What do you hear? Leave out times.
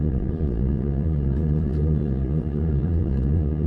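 Airbus A320 cabin noise beside the wing during the takeoff roll: the jet engines running steadily at high thrust over a heavy low rumble from the runway.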